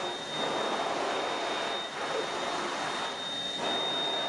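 High-speed electric hand dryer blowing, a steady rush of air with a high whine on top. The sound dips briefly a few times, as hands move in the airstream.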